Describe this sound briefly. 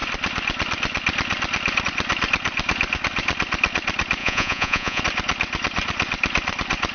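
12 hp Petter diesel engine running steadily with a rapid, even chug while belt-driving a tube well pump.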